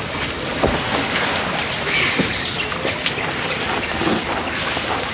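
An African elephant pushing into roadside undergrowth: leaves and brush rustling, with scattered soft cracks of twigs.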